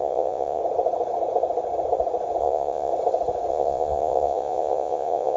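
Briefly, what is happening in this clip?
A radio-controlled model dump truck's tipping motor running steadily as the bed lifts and the load of soil and brush slides out the back.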